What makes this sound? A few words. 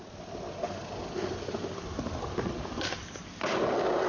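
skateboard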